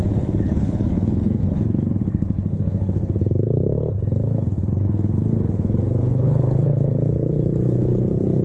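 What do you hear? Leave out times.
Small motorcycles and scooters running past on a narrow road, a steady low engine rumble.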